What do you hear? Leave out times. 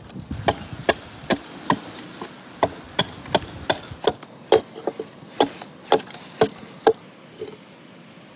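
A hatchet chopping into an old weathered wooden beam, splintering the dry wood.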